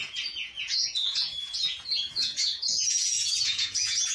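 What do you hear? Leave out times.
Caged songbird singing.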